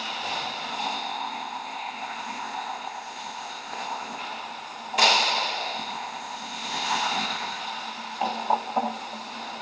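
Ice rink game sound of skates on ice over a steady hum. About five seconds in comes a sudden loud scraping hiss that fades over a second, and a few short sharp clacks follow near the end.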